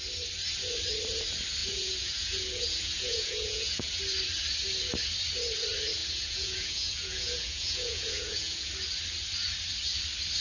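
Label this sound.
rain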